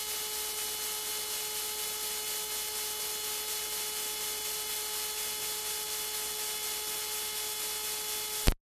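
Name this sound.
electrical hum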